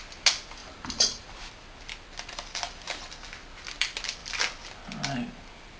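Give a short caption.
A Pokémon trading card booster pack being opened and its cards handled: irregular light crinkles and clicks of the foil wrapper and card stock.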